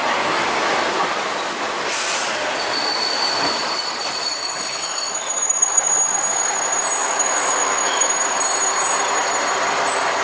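JR Shikoku diesel railcar pulling into a station platform and slowing, with its running noise steady throughout. High-pitched squeals from the brakes and wheels come and go as it slows.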